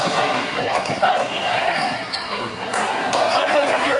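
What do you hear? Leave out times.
A basketball being dribbled on a hardwood gym floor under a continuous mix of voices from spectators and players, shouting and calling out, in a large, echoing gymnasium.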